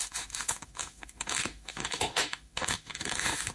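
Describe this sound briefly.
Yu-Gi-Oh! booster packs being torn open by hand.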